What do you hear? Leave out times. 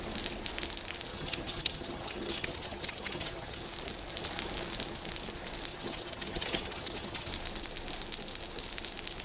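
Steady monsoon rain falling on a backyard pool and patio, with the sharp ticks of individual drops all through.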